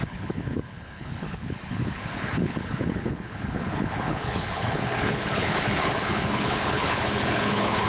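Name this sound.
diesel locomotive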